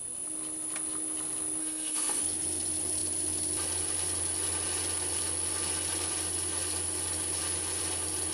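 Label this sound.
lathe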